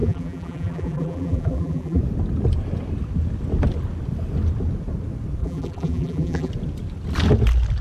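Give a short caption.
Wind buffeting the microphone in a heavy, steady low rumble, with choppy water slapping around a kayak.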